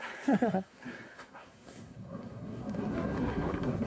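A brief voice near the start, then wind buffeting the microphone, a steady rumble that grows louder from about two seconds in.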